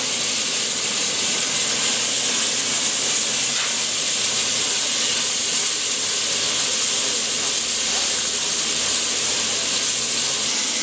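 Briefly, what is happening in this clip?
Peppercorn A1 class steam locomotive 60163 Tornado moving slowly past, giving off a loud, steady hiss of steam.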